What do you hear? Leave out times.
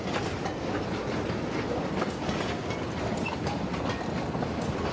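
Open passenger carriages of a 2 ft gauge light railway rolling past on the track, their wheels clicking and clattering steadily over the rails.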